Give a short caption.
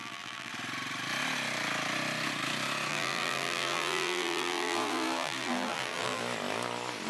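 Off-road dirt bike engines on a trail.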